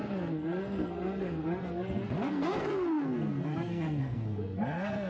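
Sport motorcycle engines being revved: a run of short throttle blips, then two bigger revs that climb and fall away, one a little over two seconds in and one about five seconds in.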